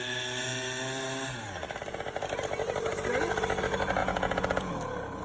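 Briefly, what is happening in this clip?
Yamaha Tri-Zinger YT60 three-wheeler's small two-stroke single-cylinder engine, running steadily at speed.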